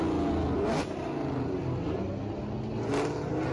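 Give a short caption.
Several performance cars revving and accelerating away one after another, their engine notes climbing and falling.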